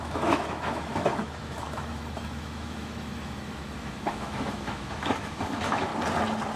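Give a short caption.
Volvo EC210B excavator's diesel engine running steadily under hydraulic load, with the steel bucket scraping into a pile of broken stone and rocks clattering and rumbling as they are dumped into a truck bed, in repeated bursts.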